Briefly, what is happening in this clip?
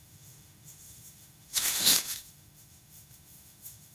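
Mostly quiet, with a few faint rustles.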